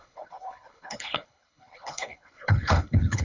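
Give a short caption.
Computer mouse clicks and keyboard keystrokes in a few short bursts.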